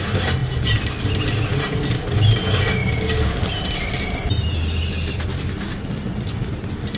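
Dry sand-cement crumbles being crushed and rubbed between bare hands in a terracotta claypot: continuous gritty crunching and grainy rustling over a low rumble.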